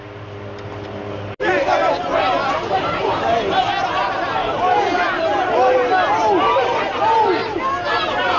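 A low steady hum for about two seconds, then a sudden cut to a dense crowd of many people talking over each other.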